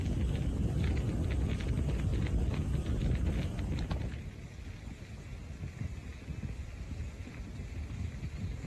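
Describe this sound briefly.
Wood campfire crackling with many small, quick pops over a low rumble.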